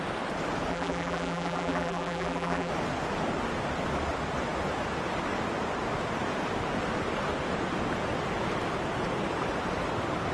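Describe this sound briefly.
Shallow mountain creek rushing over rocks and riffles: a steady, even rush of water.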